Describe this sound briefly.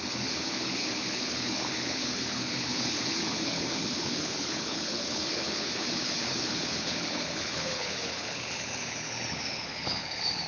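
Aircraft turbine engine running with a steady loud rush and a high whine.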